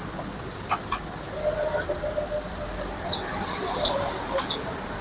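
Light clicks of hands handling the parts and cable connectors of an opened dot-matrix printer, the sharpest about a second in and near the end. Several short, high bird chirps are heard in the background.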